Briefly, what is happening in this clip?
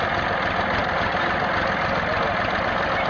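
Small farm tractor's engine running at low, steady revs as it tows a passenger cart, growing louder as it comes nearer.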